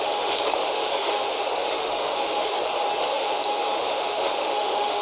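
Steady hiss of a low-quality camera's recording with a faint steady tone, broken by a few soft clicks and a very brief dropout near the end.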